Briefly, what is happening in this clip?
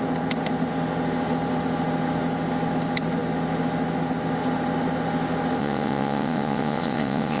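Sunstone Orion LZR 100 benchtop laser welder humming steadily.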